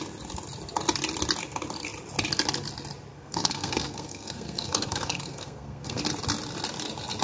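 Dense crackling and clicking from the small circuit board's RCA jacks and plugged-in cable being handled, coming in stretches of a second or two with short gaps.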